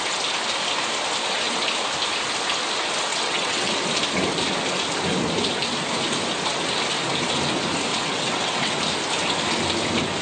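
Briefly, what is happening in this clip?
Heavy rain falling steadily, splashing on parked cars and pavement, with a few soft low rumbles of thunder.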